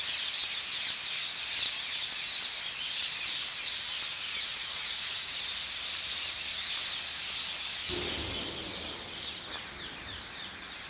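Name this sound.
parakeet flock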